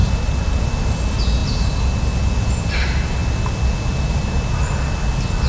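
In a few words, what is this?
forest ambience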